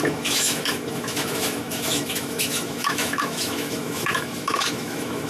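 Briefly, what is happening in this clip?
A metal spoon clinking and tapping irregularly against small ceramic bowls while ground pistachio is sprinkled over bowls of firni.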